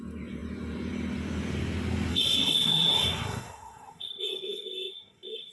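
A motor vehicle passes close by, its rumbling noise swelling for about three seconds and fading out, with a horn-like tone at its loudest, followed by a few short beeps.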